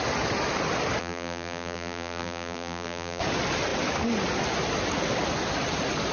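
Fast-flowing forest creek rushing over rocks and riffles, a steady, even rush of water.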